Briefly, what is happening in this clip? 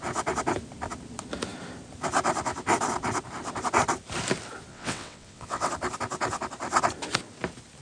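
Steel medium italic nib of a Conid Bulkfiller Regular fountain pen scratching faintly across paper as it writes, in clusters of short strokes with brief pauses between words. The nib is a sharp italic grind that gives noticeable feedback.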